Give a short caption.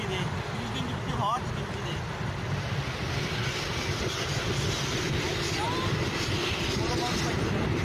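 Steady low rumble of road traffic, with faint distant voices.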